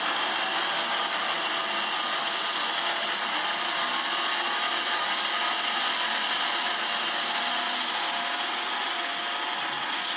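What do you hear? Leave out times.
Single-decker bus under way, heard from inside the passenger saloon: steady engine and road noise with a hissy edge.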